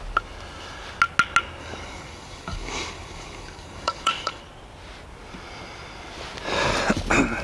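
Wooden pieces of a bow-drill friction fire set knocked together: two quick sets of three sharp, slightly ringing knocks a few seconds apart, then a brief rustle near the end as the fireboard is lifted away.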